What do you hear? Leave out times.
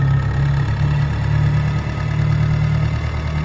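Miniature toy tractor's motor running as the model drives off.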